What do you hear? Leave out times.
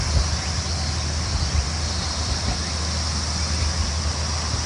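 Insects buzzing steadily in a high band, over a low rumble that slowly fades away.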